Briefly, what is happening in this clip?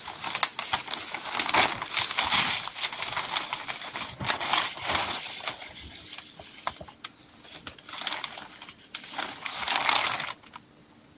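Plastic sheeting crinkling and rustling as it is handled and spread over a hut frame, in three long stretches with scattered crackles between.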